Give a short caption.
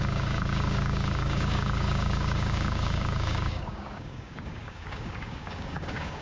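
A Ford Bronco prototype driving. First a steady drone heard from under the body.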